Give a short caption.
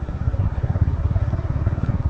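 TVS Ronin motorcycle's 225cc single-cylinder engine running steadily at low revs, its rapid, even exhaust pulses heard close up.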